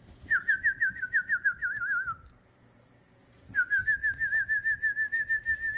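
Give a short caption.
A high, rapidly warbling whistle in three trilled phrases, the first sliding slightly downward.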